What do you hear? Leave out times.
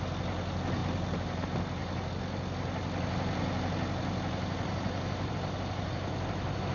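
1930 Ford Model A's four-cylinder side-valve engine running steadily as the car drives along at road speed, a low, even drone.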